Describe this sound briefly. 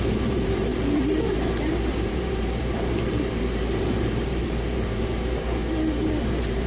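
Hankyu 1000 series electric train running at steady speed, heard from inside the car: a continuous low rumble of wheels on rail with a steady hum.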